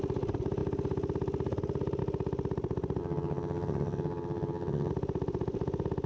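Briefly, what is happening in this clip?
Minibike's small engine running steadily as it is ridden along a dirt trail.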